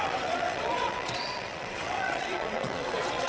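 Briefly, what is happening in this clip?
Men's voices calling and shouting across an open football pitch, with a few sharp thuds of the ball being kicked.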